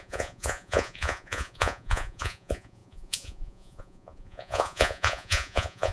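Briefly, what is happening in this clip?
A spatula quickly stirring and folding soft cream cheese batter in a bowl.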